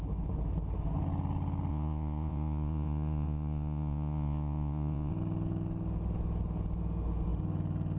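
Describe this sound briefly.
Factory Five Cobra replica's V8 engine driven hard.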